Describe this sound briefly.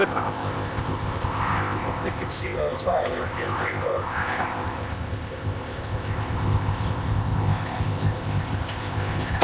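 1971 Plymouth GTX's 440 cubic-inch V8.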